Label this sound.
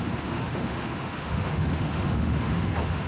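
thunderstorm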